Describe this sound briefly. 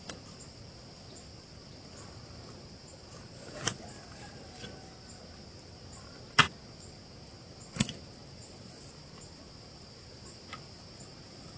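Scattered sharp knocks and taps from hand building work, irregularly spaced.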